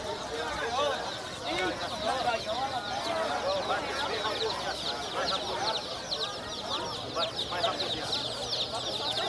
Feira, Cachoeira - BA, Brasil - Feira, Pintinhos pintados - Market Place, Painted chicks
Feira, vende-se pintinhos verde, rosa e roxo.
Market Place, sells green, pink and purple chicks.
Brazil, 27 January 2018